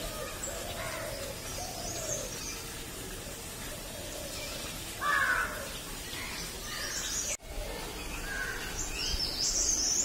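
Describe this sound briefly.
A crow caws a few times and small birds chirp high and briefly.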